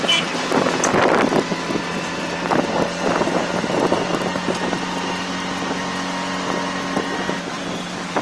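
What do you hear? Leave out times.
Auto-rickshaw engine running steadily under way, heard from inside the open passenger cabin, with road noise and scattered knocks and rattles from the body.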